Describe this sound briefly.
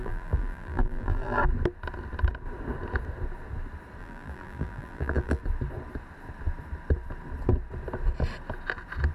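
Handling noise on a small action camera's microphone.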